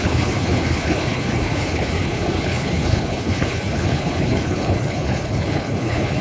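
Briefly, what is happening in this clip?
A mixed freight train rolling past behind a PKP Cargo ET41 electric locomotive. There is a steady, continuous rumble of the wagons with wheel clatter on the rails.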